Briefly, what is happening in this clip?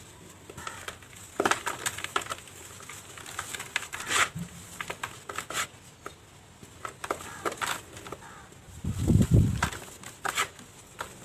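Dry cement balls crushed and crumbled by hand in a bucket of powdery dirt, giving irregular gritty crunches and crackles as the powder sifts through the fingers.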